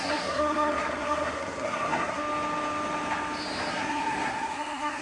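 Wood-working CNC router running as its spindle head works a board: a steady machine whine of several pitches over a constant rushing noise.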